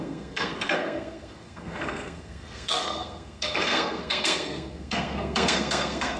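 Metal hand tools clinking and knocking, a series of irregular sharp clanks with one louder knock about three seconds in, as tools are handled while the upper control arm bolts are worked on.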